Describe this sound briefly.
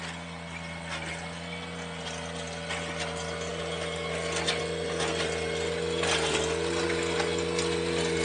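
Ventrac 4520Z compact tractor's engine running steadily while its power rake churns gravel, growing louder as the machine comes closer.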